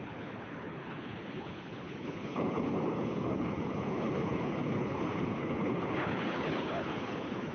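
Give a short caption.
Shorebreak waves crashing onto the sand, with wind on the microphone.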